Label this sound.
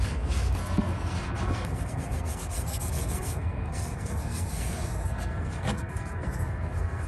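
pastry brush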